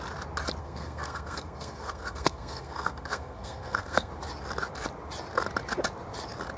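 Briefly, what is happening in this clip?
Knife blade shaving thin curls down a split wooden stick while carving a feather stick.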